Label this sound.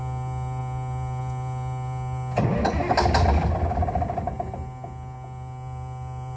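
diesel engine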